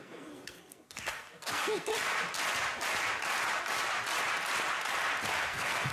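Studio audience clapping along in a steady rhythm, about three claps a second, starting about one and a half seconds in after a brief lull.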